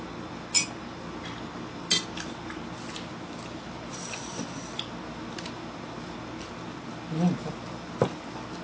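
Metal spoon clinking against a ceramic soup bowl: a handful of short, sharp clinks spread out, the loudest about half a second in with a brief ring. Just before the end, a short handling noise and a knock as the plastic-wrapped bowl of bread is moved.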